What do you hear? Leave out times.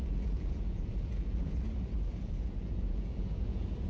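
Loud, steady noise of a jet airliner moving fast along the runway, heard from inside the cabin: engine noise and wheel rumble, heaviest in the deep low end.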